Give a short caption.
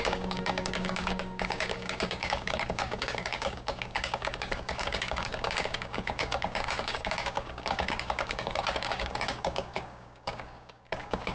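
Typing test on an HHKB Topre keyboard rebuilt in a Heavy Grail aftermarket housing with a machined switch plate, its Topre switches modded to take MX keycaps.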